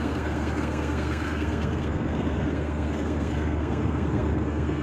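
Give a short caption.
State Railway of Thailand diesel locomotive 4227, still with its original engine, running steadily under load while hauling a passenger train up the Pha Sadet–Klang Dong grade. Heard through an open carriage window, its steady low drone is mixed with wheel-on-rail noise and wind.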